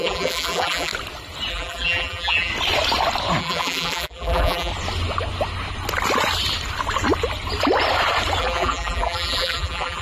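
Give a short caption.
Wet mud and water squelching and splashing as hands dig through thick pond mud and lift fish out, in irregular splats and sloshes.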